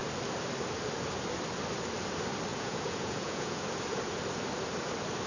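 Middle Prong Little River pouring over a small cascade and rapids: a steady, even rush of whitewater.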